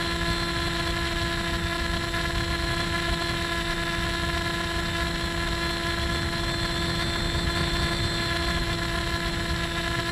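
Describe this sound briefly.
Onboard sound of a radio-controlled FPV model plane in cruising flight: the motor and propeller give a steady whine at one unchanging pitch, over heavy wind rush on the onboard camera's microphone.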